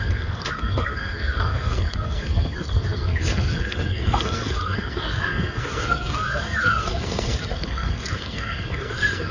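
Birds calling over and over in short chirps and whistles, with a steady high hiss behind them. Occasional light clicks and taps come from ingredients being handled and dropped into a metal pot.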